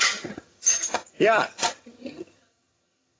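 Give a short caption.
Brief, quiet speech: a short "yeah" and a few murmured words, with silent gaps between them.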